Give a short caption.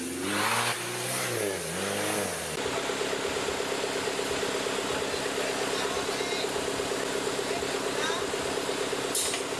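Off-road competition 4x4's engine revved hard in repeated surges.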